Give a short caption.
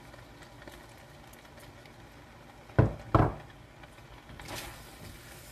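Rice noodles stir-frying in a metal wok: a steady frying hiss, broken by irregular scrapes and clanks as a metal spatula tosses the noodles against the pan.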